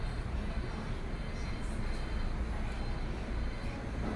Miaoli Station, Taiwan - Bus Terminal
Standing next to a convenience store, Binaural recordings, Zoom H4n+ Soundman OKM II